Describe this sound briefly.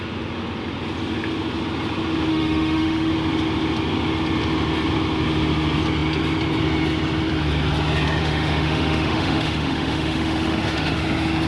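Kubota DC-35 rice combine harvester running steadily as it drives through the paddy cutting and threshing rice.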